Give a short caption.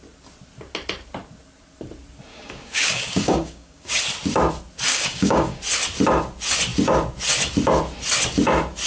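Soba-kiri knife cutting folded buckwheat noodle dough against a wooden guide board, each stroke ending in a knock of the blade on the wooden board. Scattered knocks and scraping come first.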